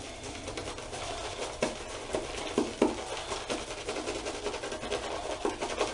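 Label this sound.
shaving brush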